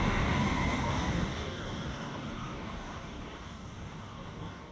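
Roller coaster train rumbling past along its track after the drop, with high wailing tones over it that slide lower as the whole sound fades away. It cuts off abruptly at the end.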